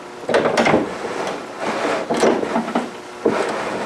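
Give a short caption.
Window winder handle being turned on a Triumph Spitfire door, the window regulator mechanism inside the steel door giving irregular clicks, clunks and scrapes.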